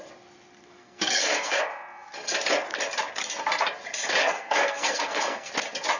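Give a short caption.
Aluminium boat-hoist frame members clanking and rattling against each other as a column is stood upright and bolted to the bottom frame rail: repeated metal knocks with brief ringing, in several spells of clatter with short pauses between.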